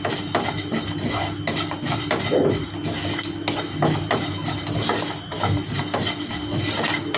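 A spatula stirring whole cumin, coriander and fennel seeds as they dry-roast in a non-stick pan: quiet, irregular scraping and ticking of the seeds against the pan.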